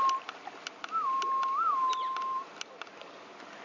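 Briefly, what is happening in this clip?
Seal howling.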